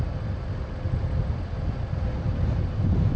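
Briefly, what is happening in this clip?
Car driving through town.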